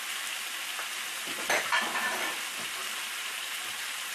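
Chopped tomatoes, peppers, onion and potatoes frying in oil in a pan, a steady sizzling hiss. About one and a half seconds in there are two sharp clacks close together.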